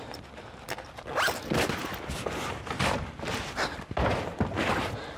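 Footsteps and scuffling on a floor with clothing rustling, several separate steps, and one sharp thud about four seconds in.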